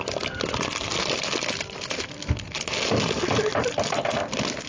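Plastic mailer bag crinkling and crackling as hands open it and pull out what is inside, louder in the second half.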